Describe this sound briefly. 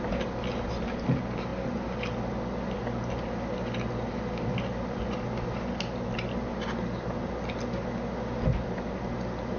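A person chewing a fried chicken tender close to the microphone: small wet mouth clicks and crunching.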